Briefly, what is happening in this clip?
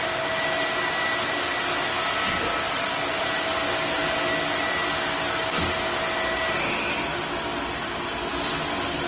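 Steady, loud din of car wash equipment running in the backroom: motors and pumps with several steady hums that come and go, and a few sharp clicks.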